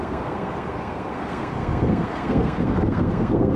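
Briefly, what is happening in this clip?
Steady city road-traffic noise, with passing cars swelling it now and then. The background changes abruptly a few times.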